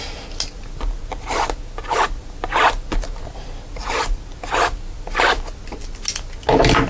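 Sealed cardboard trading-card boxes being slid and shuffled around on a tabletop by hand: a string of short scraping and rubbing sounds, louder for a moment about six seconds in.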